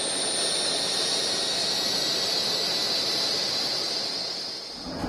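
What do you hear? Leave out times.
JetCat P-180NX model jet turbine spooling up: a high whine that climbs steadily in pitch for almost half a minute.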